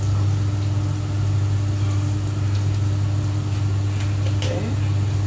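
Kitchen range-hood extractor fan running with a steady low hum. A couple of faint light clicks come about four and a half seconds in.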